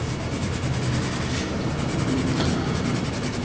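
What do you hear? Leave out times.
Graphite pencil scratching on drawing paper in quick, short, repeated strokes, cross-hatching shading onto a sketch.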